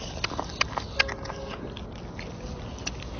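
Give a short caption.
A dog chewing and tearing at a whole raw black-skinned chicken: irregular crunches and sharp clicks of teeth on meat and bone, over a steady low rumble.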